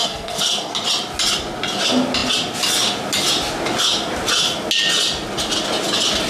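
A spatula scraping and stirring around a large metal kadhai in quick, even strokes, about two or three a second. It is working a ground masala of dried coconut, roasted gram dal and whole spices as it fries in oil.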